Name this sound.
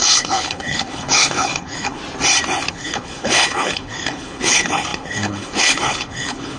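fuel injection pump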